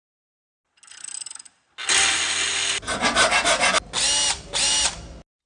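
Makita cordless drill driver running in short bursts. Its motor spins up to speed twice near the end, about half a second apart.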